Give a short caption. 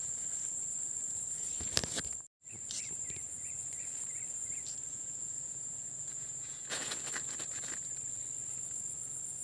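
Insects trilling steadily at a high pitch.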